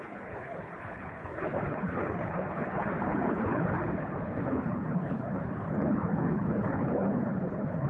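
Blue Angels F/A-18 Hornet jets passing overhead, their jet-engine roar growing louder about one and a half seconds in and staying loud.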